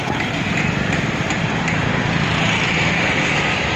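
Steady street traffic noise: motor engines running, a little louder in the second half, with one short click early on.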